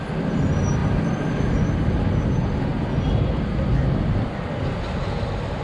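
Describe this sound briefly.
Steady, fluctuating rumble of city road traffic heard from high above, with cars and buses moving along the roads below.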